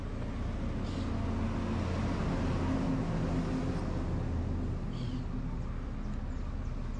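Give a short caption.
Road traffic: a steady low hum.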